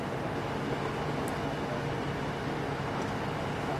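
A heavy engine running steadily, a constant drone with an even hum under it.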